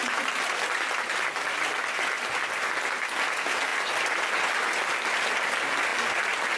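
Applause from the audience and the choir on stage: dense, steady clapping that starts at full strength and keeps going.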